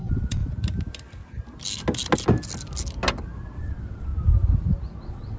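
Metal clinks and knocks of hand tools and a scooter's front brake caliper being handled. A few light clicks are followed by a quick run of sharp metallic clinks near the middle, then duller bumps.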